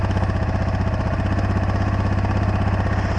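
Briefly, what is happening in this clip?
Four-wheeler (ATV) engine running steadily at an even speed.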